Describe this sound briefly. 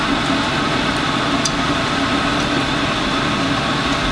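A machine's steady hum, several held tones over a noisy drone, with scattered light clicks and taps.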